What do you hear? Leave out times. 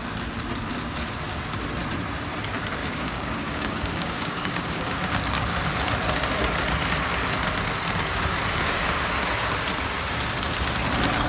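Model train running on its track: the electric motor of the SW-type switcher, which has no sound unit, hums while the wheels roll over the rails.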